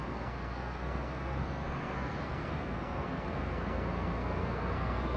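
Distant, steady rumble of an approaching Boeing 777-300ER's GE90 engines on final approach, slowly growing louder. A few faint bird chirps sound about half a second in and again near the end.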